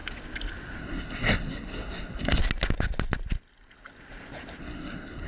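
A hooked needlefish thrashing at the water's surface on a sabiki rig, slapping and splashing. It makes a quick burst of about eight sharp slaps in roughly a second, about two and a half seconds in, over a steady low background of wind and water.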